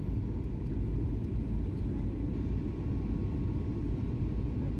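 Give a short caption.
Airliner cabin noise on landing: a steady low rumble of engines and airflow.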